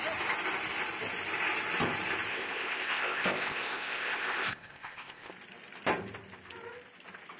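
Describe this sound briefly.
Crushed stone ballast pouring and clattering out of a railway hopper wagon's bottom discharge chute onto the track, a steady rushing hiss.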